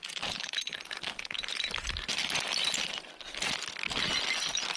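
Thin, flat slate-like stone fragments clinking and knocking together under boots, in a rapid clatter. Many of the strikes ring briefly with a high, bell-like tone.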